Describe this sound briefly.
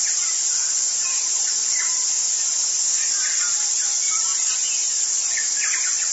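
A steady, high-pitched chorus of insects, with many short bird chirps coming and going.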